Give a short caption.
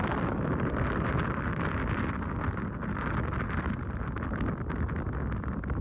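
Heavy wind buffeting the microphone, with the electric motors and propellers of a radio-controlled model plane buzzing overhead.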